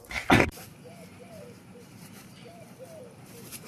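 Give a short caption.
Dog sounds.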